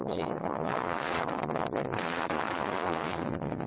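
Wind blowing across a phone's microphone: a loud rushing noise that swells and eases in gusts.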